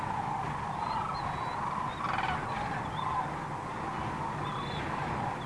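Flock of sandhill cranes calling, many calls overlapping one after another, over a low steady hum.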